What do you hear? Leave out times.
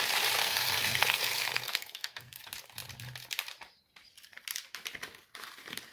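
Citric acid crystals being poured into a plastic cola bottle.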